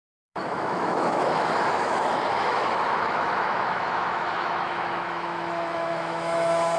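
Two cars passing close by, mostly tyre and road noise, after a brief silent cut. About five and a half seconds in, a steady engine note grows through it: the Suzuki K50's 50 cc two-stroke single approaching.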